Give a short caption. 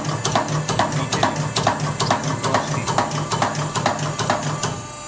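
Automatic die cutting press for jewellery dies humming while switched on.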